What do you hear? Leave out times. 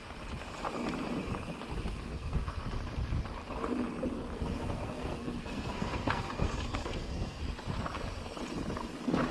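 Pivot Trail 429 mountain bike ridden over rocky dirt singletrack: tyres rolling and crunching over stones, with frequent rattles and knocks from the bike over the rocks, and a steady rumble of wind on the microphone.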